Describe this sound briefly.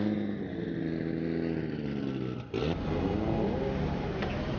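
Modified MkIV Toyota Supra's inline-six revving up and down in repeated blips as it pulls away.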